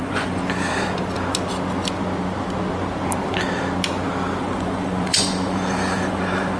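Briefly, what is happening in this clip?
Sharp metallic clicks and clinks, about nine at irregular intervals, from snap-ring pliers and a steel snap ring being fitted onto a hydraulic swivel joint, over a steady low hum.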